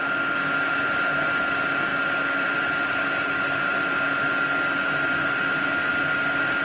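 Embossing heat gun blowing steadily: a fan rush with a steady high whine, as it melts gold embossing powder on a stamped card.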